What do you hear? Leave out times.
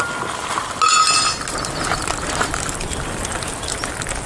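A few sharp campfire crackles.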